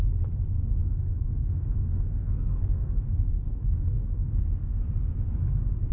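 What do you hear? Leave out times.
Steady low rumble of road and tyre noise inside the cabin of a moving Toyota Crown Athlete hybrid.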